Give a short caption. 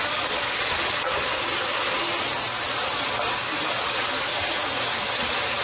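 Cabbage, carrot and pork chop pieces sizzling steadily in a frying pan as they are stir-fried, with a couple of faint spatula taps.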